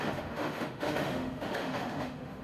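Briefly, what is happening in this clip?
Hydraulic rock breaker on a Cat backhoe loader hammering into red rock and earth in rapid blows, with the diesel engine running underneath.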